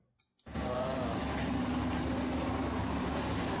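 Soundtrack of a short video clip playing back: a motorboat running on open water, a steady engine hum under the noise of water and wind. It starts abruptly about half a second in.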